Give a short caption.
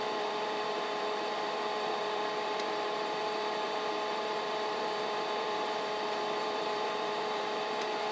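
Steady machine hum with several high, unchanging whining tones over a light hiss.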